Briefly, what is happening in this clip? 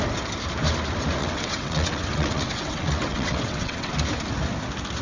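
Tractor engine running under load while the Kirgizstan pick-up baler it tows gathers and compresses hay, its plunger working with a steady rhythmic pounding amid clatter and crackling of hay.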